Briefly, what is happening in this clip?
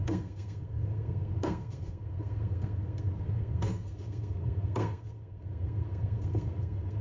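Heavy cleaver chopping raw bone-in chicken on a thick wooden chopping board.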